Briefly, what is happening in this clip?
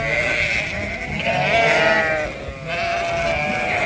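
A flock of Zwartbles sheep bleating, many wavering calls overlapping without a break. These are ewes and lambs calling to each other on weaning day, with the lambs in the field and the ewes behind a fence.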